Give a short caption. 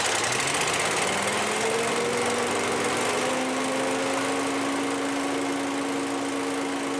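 Gravely Pro-Turn zero-turn mower engine idling.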